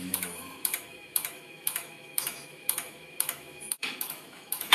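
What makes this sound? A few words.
gas water heater igniter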